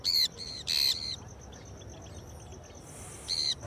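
Sun conures screeching: several short, loud, harsh calls spaced irregularly, a couple in the first second and more near the end.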